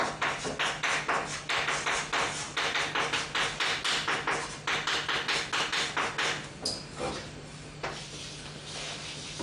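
Chalk writing on a blackboard as kanji characters are written stroke by stroke: quick taps and scrapes, about four or five a second, for some six seconds. Near the end it tails off to a few faint taps.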